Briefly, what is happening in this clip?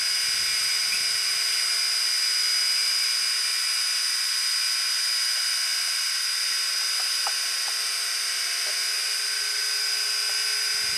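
Boat hoist's motor running as it lowers a boat, a faint steady whir with a high whine held on one pitch.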